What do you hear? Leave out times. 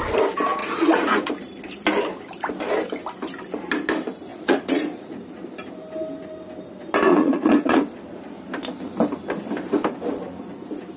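A metal ladle stirring rice, dal and water in an aluminium pressure cooker, clinking and scraping against the pot amid sloshing water.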